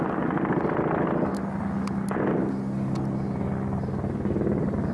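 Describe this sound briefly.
Military helicopter flying overhead.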